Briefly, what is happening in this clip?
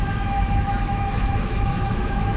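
Cabin of a Guangzhou Metro Line 6 linear-induction-motor train running.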